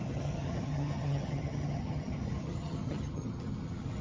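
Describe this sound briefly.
Bulldozer's diesel engine running steadily at an even pitch.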